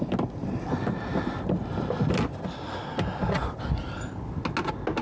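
Light clicks and knocks of a Phillips screwdriver and hands working screws out of the plastic cassette-toilet bay, with a sharper knock about halfway through and a quick run of clicks near the end.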